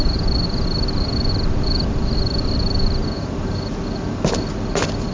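A cricket chirping in a steady, pulsing trill, over a low rumble that fades about two-thirds of the way through. Three sharp knocks come near the end.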